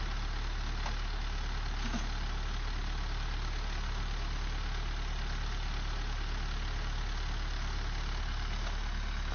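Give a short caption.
MTZ 552E tractor's four-cylinder diesel engine running steadily at the PTO, driving a Posch HydroCombi 22 hydraulic log splitter.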